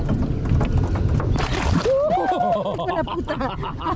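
A short splash of water near the middle as a large chafalote is lowered over a boat's side and released into the river, with people's voices exclaiming.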